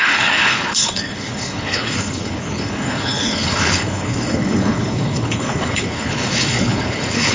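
Bicycle roller chain and freewheel ratchet sprockets handled by hand as the chain is lifted off: light metallic clinks and rattling, with one sharp click about half a second in. Faint bird chirps in the background.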